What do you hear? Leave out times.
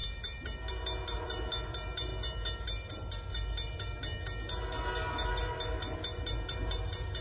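Railroad grade-crossing bell ringing in a rapid steady rhythm as the crossing signals activate, over the low rumble of an approaching train.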